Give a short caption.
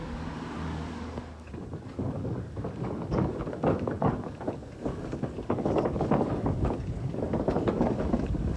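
Bicycle wheels rolling over the boards of a wooden plank bridge, giving a dense, irregular clatter of knocks and rattles.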